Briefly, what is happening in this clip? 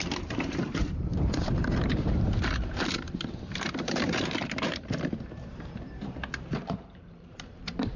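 A fish being packed into a plastic cooler: a frozen water jug and plastic bottles shifting and rattling under handling.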